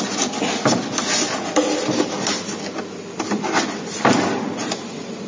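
A refrigerator's metal panel with its plastic air-duct insert being handled and shifted in place inside the freezer compartment: scattered light clicks and rubbing, with a few sharper knocks, the loudest about four seconds in.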